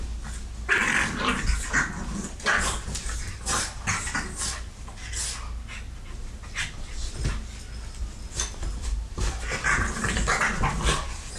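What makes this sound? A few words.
dogs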